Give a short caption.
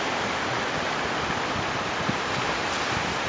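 Ocean surf: waves breaking and washing in a steady rush.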